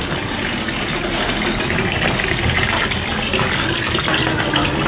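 Steady sound of running water, with small clicks and clatters scattered through it.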